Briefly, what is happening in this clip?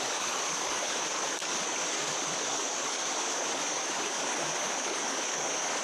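River water rushing over a shallow rocky riffle.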